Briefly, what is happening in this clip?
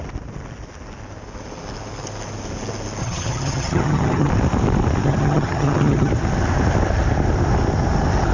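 Rescue helicopter's engines and rotor heard from the open cabin door, a loud steady drone with wind rushing past.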